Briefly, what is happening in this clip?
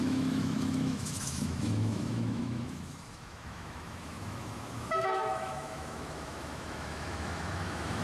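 Scania V8 truck engines running and pulling away.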